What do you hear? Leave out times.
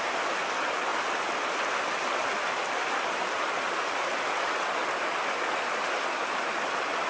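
Flowing river water rushing steadily, an even hiss that does not change.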